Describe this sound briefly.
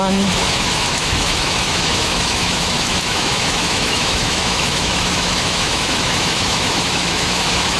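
Steady rain falling on a garden and the surface of a swimming pool, an even hiss at a constant level.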